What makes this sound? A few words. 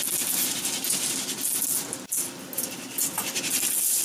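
seasoning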